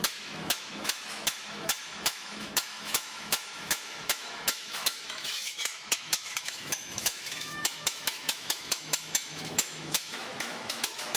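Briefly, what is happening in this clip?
Hand hammer striking the seam of a rolled stainless steel sheet laid over a steel bar, closing the body of a milk can.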